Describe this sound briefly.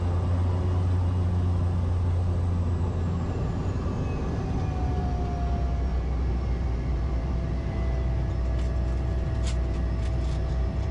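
Cessna 208B Caravan's Pratt & Whitney PT6A turboprop engine and propeller running with a steady loud drone.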